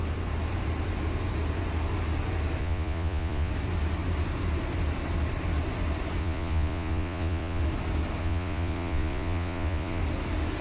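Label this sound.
ferry engine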